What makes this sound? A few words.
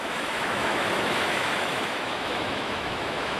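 ocean waves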